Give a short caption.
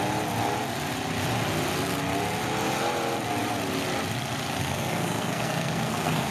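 Several demolition derby cars' engines revving hard again and again, their pitch rising and falling, with a few sudden crashes of car bodies hitting, over the noise of a large grandstand crowd.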